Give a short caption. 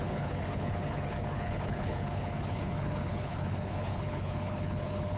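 Fire engines' diesel engines running steadily at a working fire, with a constant high whine over a low rumble.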